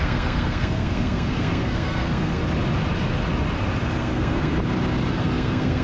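A 1979 Suzuki GS750's air-cooled inline-four engine running steadily while the bike is ridden, under a constant rush of wind and road noise.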